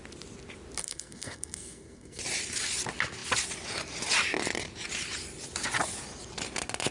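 Hardcover picture book being opened and its pages leafed through: paper rustling with small taps and clicks of handling, starting about half a second in.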